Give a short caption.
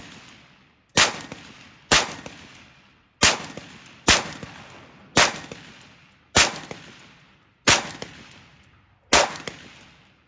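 Custom Centurion Arms AR-15-style rifle fired semi-automatically in slow, steady fire.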